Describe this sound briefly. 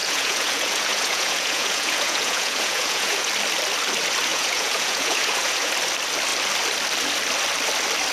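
Shallow stream of water running steadily over a muddy bed, a constant even rush with no pauses.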